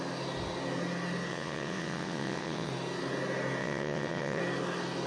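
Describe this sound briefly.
Hoover Convertible U4315 upright vacuum switched on. The motor spins up to a steady hum with a thin high whine as it is pushed back and forth over carpet.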